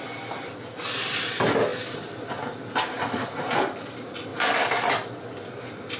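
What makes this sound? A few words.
baking tray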